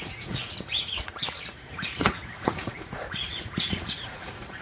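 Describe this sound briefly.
A puppy tussling with a bed sheet and a toy: fabric rustling and scuffling in irregular bursts, with short high squeaks scattered throughout.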